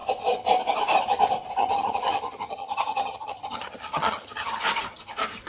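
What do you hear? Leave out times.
Two people panting hard through open mouths in rapid huffing breaths.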